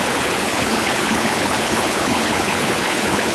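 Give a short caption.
Steady rushing of flowing stream water.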